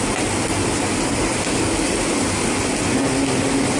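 Mixed vegetables sizzling steadily in oil in a frying pan, with two light clicks near the start.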